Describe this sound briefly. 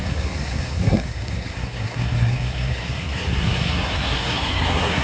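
Dump truck's diesel engine pulling away and accelerating, its pitch climbing in steps as it works up through the gears.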